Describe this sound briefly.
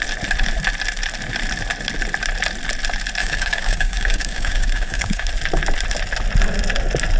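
Underwater sound through a waterproof action camera's microphone while freediving: a constant crackle of tiny clicks over a muffled hiss.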